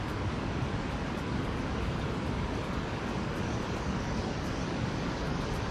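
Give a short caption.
Waterfall rushing steadily: a loud, even wash of falling water.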